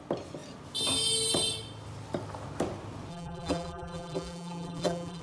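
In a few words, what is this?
knife chopping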